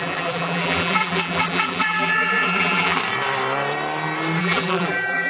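Rally car engine rising in revs as the car comes through a bend, dropping briefly off the throttle near the end. Spectators' air horns blow in repeated blasts over it.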